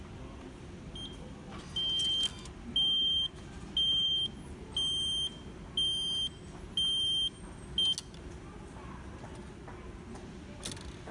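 Station fare adjustment machine beeping as it returns the Suica IC card from its charge slot, prompting the card to be taken: a high single-tone beep, six half-second beeps about once a second, then two quick short beeps that end as the card is pulled out. A faint click follows near the end, over steady station hum.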